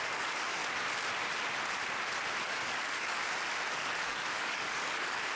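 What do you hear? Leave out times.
Concert-hall audience applauding steadily.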